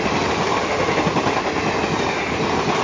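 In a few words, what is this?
train horn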